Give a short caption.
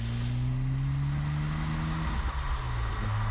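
BMW 135i's N54 twin-turbo straight-six heard close at the twin tailpipes of its Milltek rear silencer, accelerating through the gears.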